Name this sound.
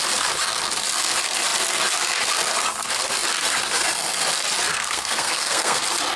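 balloon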